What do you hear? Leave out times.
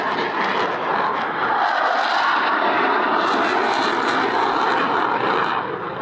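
Sukhoi Su-22 fighter-bomber's single jet engine during a display pass.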